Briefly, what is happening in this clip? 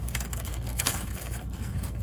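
White printer-paper strips of a paper snowflake rustling and crinkling faintly as hands adjust them, with scattered light irregular ticks.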